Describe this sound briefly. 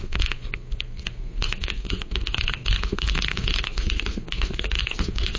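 Steady fast typing on a CIDOO QK61 mechanical keyboard with lubed and filmed CIDOO Pearl White switches, double-shot PBT keycaps, a polycarbonate plate and case foam: a dense run of key clacks broken by a few short pauses.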